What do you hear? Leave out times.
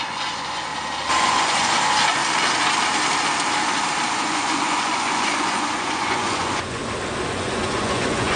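Piket air seeder disc drill, drawn by a tractor, working in the field: steady engine and machinery noise.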